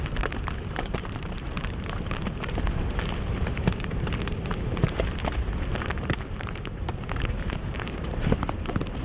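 Hurricane storm noise: surf surging against a boardwalk, with driving rain and wind on the microphone. It is a dense, steady noise, heaviest in the low end, with many sharp crackles throughout.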